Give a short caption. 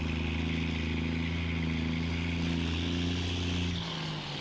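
Straight-piped Detroit Diesel Series 60 inline-six in a Kenworth tractor hauling a loaded lowboy, exhaust note pulling and rising under throttle.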